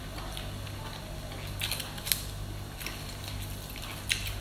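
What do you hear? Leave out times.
Raw lettuce leaves crunching and crackling as they are bitten, chewed and picked from the plate by hand.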